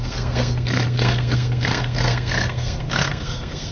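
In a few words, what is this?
spray bottle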